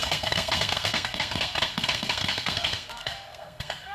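Paintball markers firing in a fast string of sharp pops, several a second, that stops about three seconds in. Faint shouting follows near the end.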